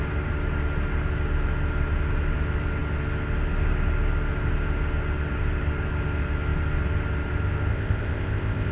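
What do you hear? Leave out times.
Steady background hum and hiss carrying several constant tones, unchanging throughout.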